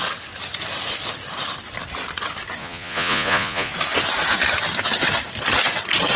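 Dry leaves and gravel rustling and crunching as a Komodo dragon shifts its body and head over the leaf litter while swallowing a whole chicken. The crackling comes in irregular scratchy bursts and grows busier about halfway through.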